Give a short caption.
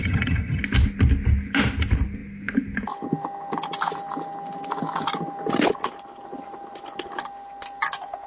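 Metal putty-knife blade scraping and clicking as it is pried under a glued ukulele bridge to lift it off the heat-softened glue. It comes in irregular bursts of scratchy clicks.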